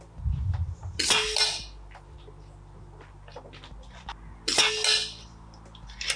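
Norica Viriatus .22 pre-charged pneumatic bullpup air rifle fired twice, about three and a half seconds apart, each shot a sharp crack with a brief ringing tail. A couple of low thumps come before the first shot, and a quick run of clicks comes near the end.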